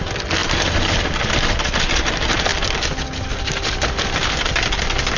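Cayenne pepper being shaken from a spice bottle into a plastic freezer bag of raw chicken drumsticks: faint, quick, irregular ticking and rustling as the seasoning patters onto the bag and the bottle is shaken.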